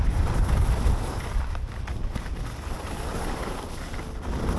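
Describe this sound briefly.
Wind rushing over the camera's microphone during a downhill ski run, with the steady hiss and scrape of skis on packed, tracked snow.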